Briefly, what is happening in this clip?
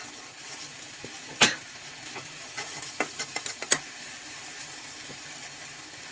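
Spatula stirring thick pizza sauce frying in a wok on a gas stove. There is a faint sizzle and a few sharp clicks of the spatula against the pan.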